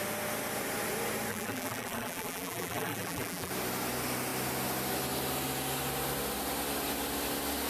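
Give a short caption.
Lada car engine running at high revs in fourth gear, driving the jacked-up rear axle so a road wheel spins freely in the air.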